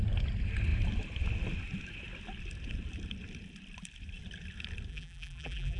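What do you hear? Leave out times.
Shallow reef surge heard underwater.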